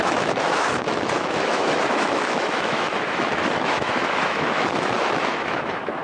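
Wind buffeting the camera microphone: a loud, rough rush broken by many crackling gusts.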